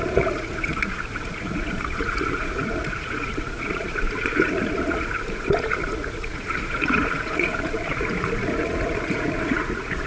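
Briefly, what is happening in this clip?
Muffled underwater water noise picked up by a camera submerged over a coral reef.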